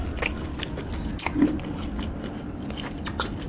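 Close-miked chewing of rice and mutton curry, a run of short wet mouth clicks and smacks, with fingers working the food on a steel plate.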